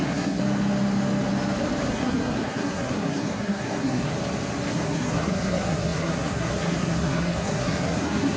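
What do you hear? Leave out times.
Cabin noise of a 2008 MAN Lion's Classic CNG city bus under way: an engine drone under a noisy rear-differential whine. Several steady tones slide slowly up and down with road speed.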